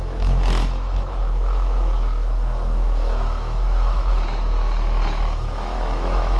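Electric orbital polisher running steadily with its foam pad buffing liquid carnauba wax off a motorcycle's painted trunk.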